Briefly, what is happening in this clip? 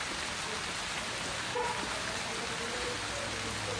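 Steady hiss of heavy wet snowfall landing on the road, roofs and trees, sounding like rain.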